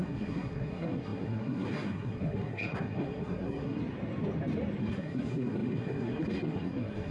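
Express passenger train running on the track: a steady low rumble with a few clicks and knocks, and a brief high squeak about two and a half seconds in.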